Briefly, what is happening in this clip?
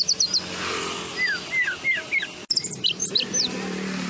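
White-rumped shama singing.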